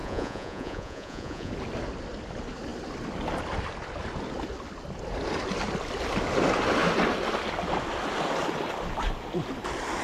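Small waves washing against the reservoir shore, with wind buffeting the microphone. The wash swells louder about halfway through and again near the end.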